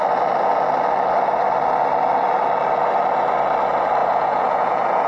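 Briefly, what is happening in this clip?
Recorded truck-engine sound played by an RC scale truck's Das Mikro TBS Mini sound module through its small 8-ohm speaker, running steadily as the model drives.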